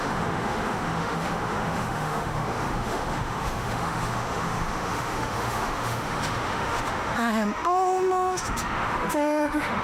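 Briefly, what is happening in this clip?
Road traffic on a busy city street.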